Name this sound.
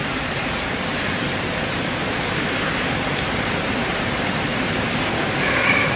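applause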